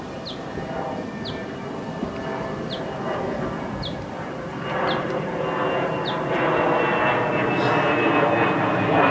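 Quadcopter drone's motors and propellers whirring in a steady hum of several tones, growing louder about halfway through.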